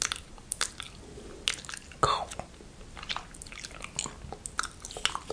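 Close-up ASMR mouth sounds: a string of irregular wet clicks and smacks, with a longer wet, smacking sound a little past one and a half seconds in.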